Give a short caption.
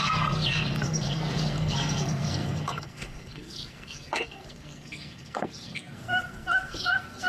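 Domestic turkey gobbling.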